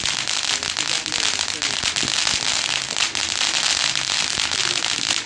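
Ground fountain firework spraying sparks: a steady loud hiss thick with rapid crackling, cutting off just before the end as it burns out.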